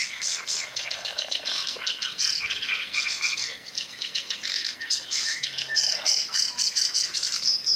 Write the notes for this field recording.
made during a late May night time field recording excursion to the Rapina Polder